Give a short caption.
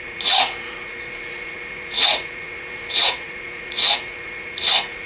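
Small hand file rasping slowly across the freshly cut end of a straight-razor scale pin, dressing it smooth before it is peened. Six separate strokes.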